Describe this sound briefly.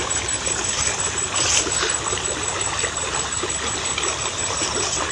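Water trickling steadily in a small stream, with a few sharp clicks along the way.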